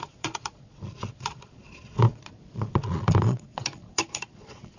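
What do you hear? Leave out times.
A steel Allen key clicking and scraping in socket-head bolts as they are tightened on an aluminium plate with plastic clamps. The clicks and taps come irregularly.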